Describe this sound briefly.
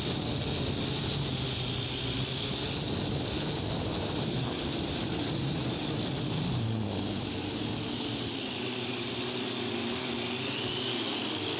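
Quadcopter drone's electric motors and propellers whining in flight, picked up by a camera mounted on the drone itself. The pitch slides up and down with the throttle as it lifts off and flies.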